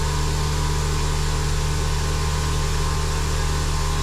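CNC machining center milling an aluminum engine block: the spindle's end mill cutting steadily under a spray of coolant, a constant hum with an even hiss over it.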